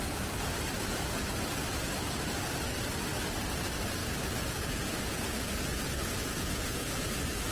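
Waterfall heard close up: a loud, steady rush of white water pouring over rock ledges.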